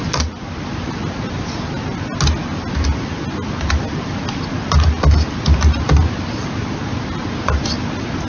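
Computer keyboard keystrokes as a name is deleted and retyped. A few single key presses come first, then a quick run of several around the middle and a couple more near the end, over a steady background hiss.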